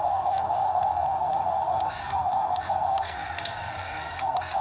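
Small electric motors of a radio-controlled toy excavator whirring as the arm and bucket are worked, stopping and starting several times from about two seconds in, with light clicks.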